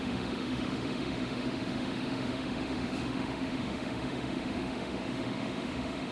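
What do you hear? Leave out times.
Steady low hum of a reef aquarium's pumps and filtration, with a few faint clicks scattered through it.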